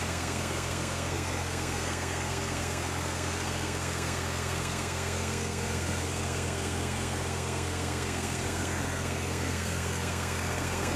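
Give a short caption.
Al-Ghazi tractor's diesel engine running steadily, heard from the driver's seat as the tractor drives, a constant low drone with no change in speed.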